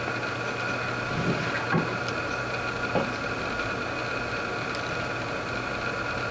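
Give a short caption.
Steady low electrical hum and hiss of background room tone.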